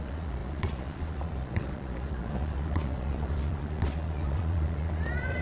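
Basketball bouncing on a concrete court: four single bounces about a second apart over a low steady background hum. A short rising chirp comes near the end.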